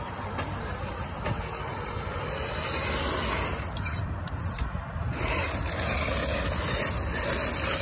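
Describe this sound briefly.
A TRX-4 RC crawler driving over loose gravel: its electric motor and drivetrain running while the tyres crunch and roll the stones.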